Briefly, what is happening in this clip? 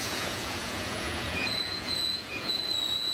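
Loaded container wagons of an intermodal freight train rolling past at speed: a loud, steady rumble of steel wheels on rail.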